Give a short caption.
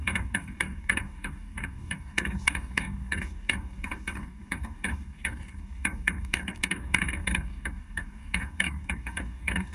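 Sailboat under way.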